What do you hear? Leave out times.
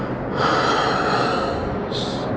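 A person's breath close to the microphone.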